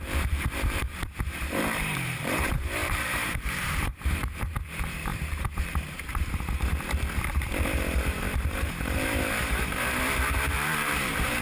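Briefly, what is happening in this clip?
Motocross bike engine revving hard, rising and falling in pitch as the rider accelerates and shifts, heard from a helmet-mounted camera with heavy wind rumble and frequent sharp knocks and rattles from the bumpy track.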